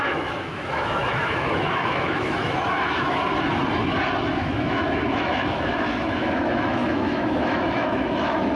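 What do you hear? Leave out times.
Military fighter jet flying overhead, its jet engine noise loud and steady with a slow phasing sweep.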